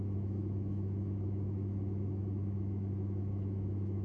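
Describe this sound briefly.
Steady, loud engine drone inside an airliner cabin in flight, a constant low hum with no change in pitch.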